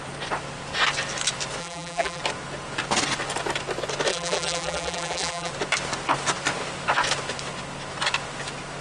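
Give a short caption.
Scattered sharp clicks and taps of hard plastic blaster parts and hand tools being handled as a Nerf Supermaxx 5000 is worked on with a screwdriver and pliers, over a faint steady hum.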